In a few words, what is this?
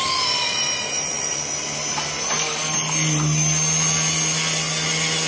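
RC helicopter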